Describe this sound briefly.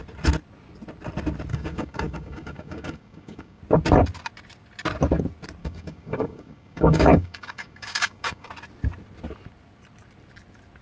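Handling noise of a 3D-printed plastic pinball drop-target assembly being put together with hand tools on a wooden workbench: scattered small clicks, taps and rattles of plastic parts, springs and screws.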